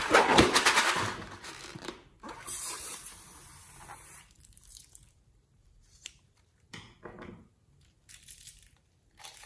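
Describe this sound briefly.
Wet, sticky handling sounds of glittery slime being worked in a glass bowl.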